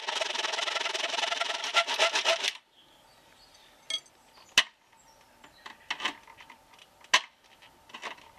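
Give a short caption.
Hand file rasping across an aluminum storm-door hinge rail to file a worn, damaged section flush.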